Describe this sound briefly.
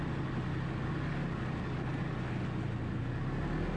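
Snowmobile engine running at a steady cruising speed, loud and even, with a continuous rushing noise underneath.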